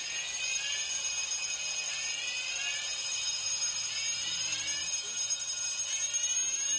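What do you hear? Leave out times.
Fire alarm sounders going off continuously with steady high-pitched tones, set off by testing a ceiling smoke detector with aerosol test smoke.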